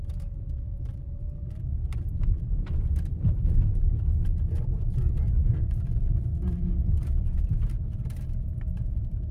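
Car driving slowly over a dirt road, heard from inside the cabin: a steady low rumble of tyres and engine with scattered clicks and rattles, over a faint steady whine that steps up slightly about one and a half seconds in.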